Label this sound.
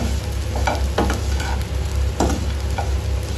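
stirring pan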